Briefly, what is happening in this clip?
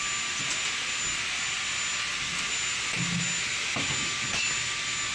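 Stick (arc) welding on steel square tubing: the electrode's arc gives a steady crackling hiss, broken by a few sharp metallic clicks and taps.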